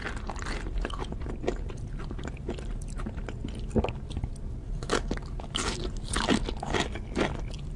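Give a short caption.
Close-miked eating of red-sauced fried chicken: irregular crisp crunches from bites, with wet chewing between them.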